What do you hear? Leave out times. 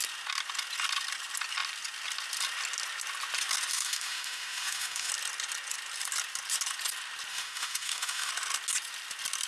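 Irregular metallic clicks, ticks and rattles from small screws and tools being handled on the open sheet-metal chassis of a Denon AVR-2802 receiver during reassembly.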